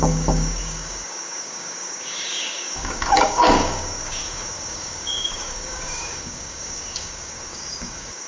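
A doorbell rings, a pitched ringing tone with a few quick strikes that fades over about a second. About three seconds later the door's lock and latch clatter and click as the door is unlocked and opened, one sharp clack being the loudest sound; a steady high insect-like hiss sits underneath.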